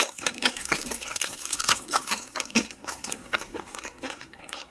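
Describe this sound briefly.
Crunchy chewing of a fried onion ring, a dense run of rapid crisp crunches.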